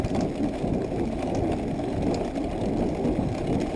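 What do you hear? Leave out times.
Corratec mountain bike rolling along a gravel road: a steady rumble of tyres on loose stones with small rattles and clicks from the bike.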